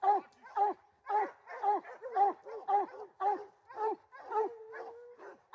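Bear hound barking treed at a black bear: a steady run of barks, about two a second, each dropping in pitch, with one short held note about four and a half seconds in.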